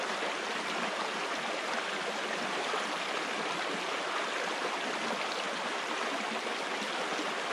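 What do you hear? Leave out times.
Shallow rocky stream flowing over stones in small riffles, a steady rushing of water.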